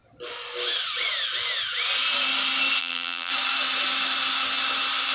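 Cordless drill driving a Time-Sert installer tool into a thread insert in an aluminum engine block. It starts under half a second in, its motor pitch wavers up and down, then settles into a steady run. The pitch changes mark the stages of the install: the installer threading into the insert, then the insert threading into the block and locking in.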